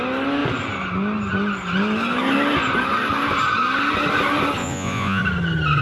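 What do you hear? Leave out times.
Car engine revving up and down repeatedly with tyres squealing.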